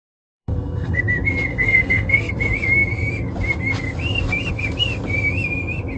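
A person whistling a wavering tune, starting about half a second in, faint over a low room rumble.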